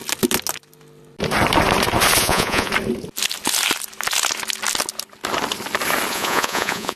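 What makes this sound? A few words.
car tyre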